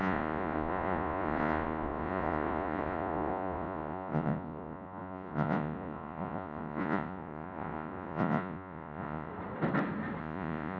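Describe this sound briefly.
Keio Line electric train running through a tunnel with a dense, steady rumble.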